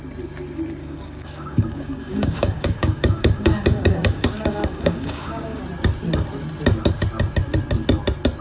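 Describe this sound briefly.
Wire balloon whisk beating a thick flour-and-water dough in a stainless steel bowl.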